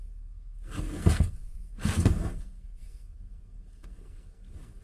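Heavy inverter/charger dragged along the floor of its compartment in two pushes: two short scraping rumbles, each about half a second long and about a second apart.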